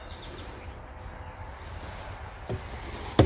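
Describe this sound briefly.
Footsteps on wooden boardwalk steps.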